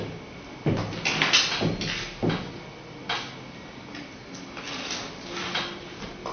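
Packing tape being picked at and cut open on a cardboard shipping box: a string of short scratching, tearing scrapes against the cardboard, the loudest a sharp knock at the very start.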